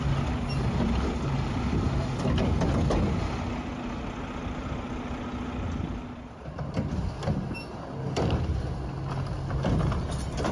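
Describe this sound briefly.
Mack LR garbage truck's diesel engine running, its note rising and falling in steps as the hydraulics work the Heil Odyssey body and Curotto Can arm.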